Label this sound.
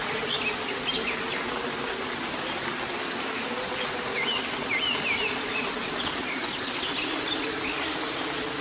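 rain and birds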